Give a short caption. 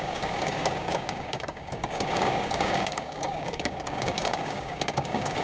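Thunderstorm: steady rain with many sharp ticks and taps of drops, and perhaps hail, striking nearby surfaces.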